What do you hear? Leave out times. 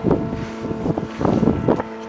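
Small tow plane's engine and propeller droning steadily overhead as it tows a hang glider aloft, its pitch drifting slowly.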